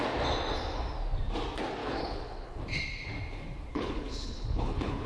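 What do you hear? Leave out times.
Squash rally: the ball cracking off rackets and the walls in irregular sharp hits, with short high squeaks of court shoes on the wooden floor between them.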